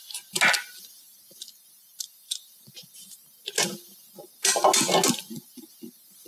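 Metal clinks and knocks of a truck wheel hub and its tapered roller bearing being handled as the bearing is lifted out and the hub slid off the spindle. A few scattered clicks, then a louder cluster of clanks about five seconds in.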